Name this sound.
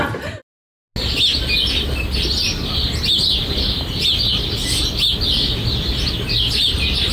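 bird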